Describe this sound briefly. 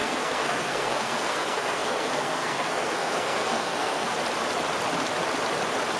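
Shallow mountain creek rushing and splashing over stones and small cascades, a steady, even water noise that does not change.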